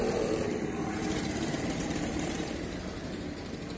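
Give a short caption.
A motor vehicle's engine running close by on the street, gradually fading away.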